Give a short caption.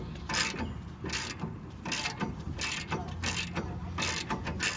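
Socket ratchet clicking as it turns a bolt on a 2017 Chevrolet Colorado's rear brake caliper.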